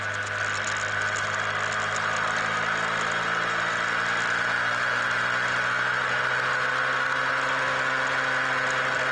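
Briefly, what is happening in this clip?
Honda CBR125R's single-cylinder four-stroke engine running under way, its note slowly rising and falling.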